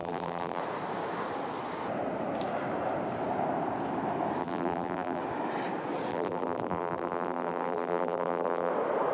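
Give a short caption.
Steady noise of distant motorway traffic, slowly growing louder.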